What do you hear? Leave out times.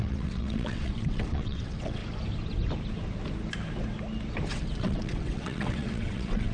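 Small waves slapping against a fibreglass bass boat's hull.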